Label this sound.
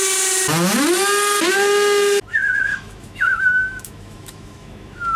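whistle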